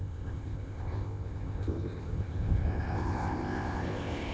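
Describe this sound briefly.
A Class 185 diesel multiple unit passing at low speed, its underfloor diesel engines running with a steady low drone.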